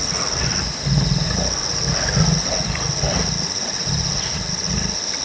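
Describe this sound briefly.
Lions growling and snarling in low rumbles, on and off, while feeding together at a kill, with scattered sharp clicks.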